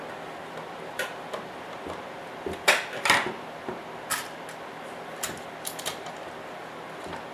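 Scattered light clicks and taps of hand tools and small parts on a workbench, as a screwdriver and tweezers are put down and parts are fitted to a model truck chassis; the loudest taps come about two and a half seconds in.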